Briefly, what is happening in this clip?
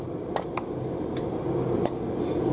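A hammer dishing a hot sheet-metal wok blank into a hollow in a wooden stump.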